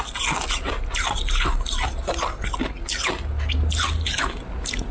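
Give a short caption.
Biting and chewing a slab of frosty shaved ice close to the microphone: a dense, continuous run of crisp crunches and crackles.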